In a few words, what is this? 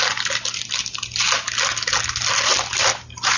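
plastic bag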